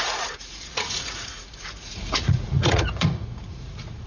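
A car door opening and someone getting into the driver's seat: a few sharp clicks and knocks between about two and a half and three seconds in, over a low rumble.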